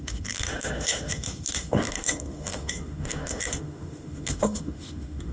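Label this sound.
plastic handling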